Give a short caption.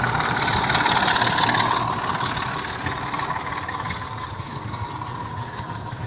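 DCC sound decoder in a Bachmann Class 25 model locomotive, playing SWD's U-Drive recording of a Class 25 diesel engine through a double iPhone mini speaker.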